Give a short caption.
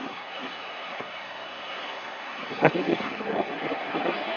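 Twin-engine jet airliner's turbofan engines running.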